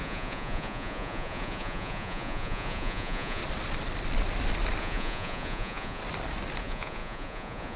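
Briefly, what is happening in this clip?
Wind and propeller noise on the microphone of a flying quadcopter's camera: a dense hiss with a low rumble, swelling and easing unevenly.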